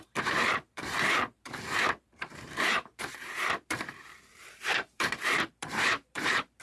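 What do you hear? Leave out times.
Fingertips rubbing and scratching back and forth over the faceted resin drills of a finished diamond painting.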